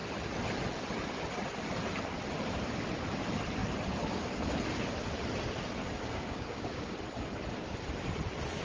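Sea waves surging and breaking over a rocky shore: a steady rushing wash of surf.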